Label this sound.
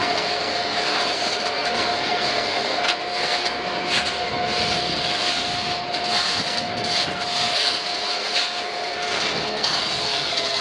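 freight train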